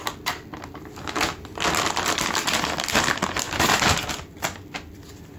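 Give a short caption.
Clear plastic zip bag crinkling as it is handled, with sharp clicks and taps from the hardware inside.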